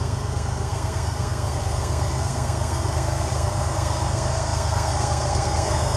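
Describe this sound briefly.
Three Union Pacific diesel-electric locomotives approaching at the head of a freight train: a steady low engine rumble that grows gradually louder as they near.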